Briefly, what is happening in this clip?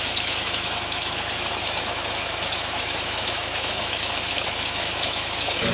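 Massey Ferguson 240 tractor's three-cylinder diesel engine running steadily under load, driving a belt-driven tubewell pump.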